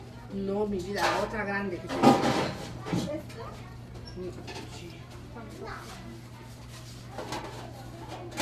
Casa Hogar Hijos de la LUNA, Oaxaca, Mexico - Cocina
Cocinando para los hijos de la luna